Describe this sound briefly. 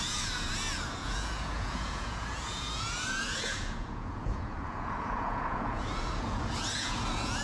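FPV quadcopter's brushless motors and propellers whining.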